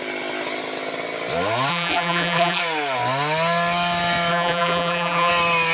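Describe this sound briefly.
A Stihl MS 382 two-stroke chainsaw cutting through a mahogany log.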